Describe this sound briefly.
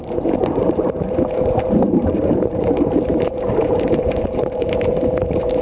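Steady drone of an idling boat engine heard underwater, over a rumble of water noise with scattered clicks.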